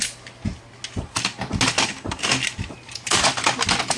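Plastic toy trains and trucks clicking and knocking together as they are handled: a string of irregular knocks, a little louder about three seconds in.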